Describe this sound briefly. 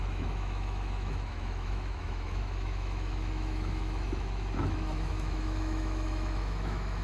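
Recycling garbage truck's engine running steadily.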